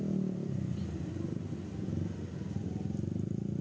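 Motorcycle engine running steadily while riding slowly, with a slight dip in loudness about two and a half seconds in.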